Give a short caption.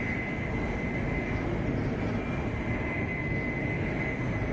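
Joetsu Shinkansen train running at speed on an elevated viaduct, heard inside the passenger cabin: a loud, steady rumble and rush with a steady high whine and a few faint clicks.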